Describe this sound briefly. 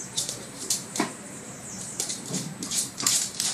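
A chihuahua's claws clicking and pattering on a hard floor in quick, irregular light taps.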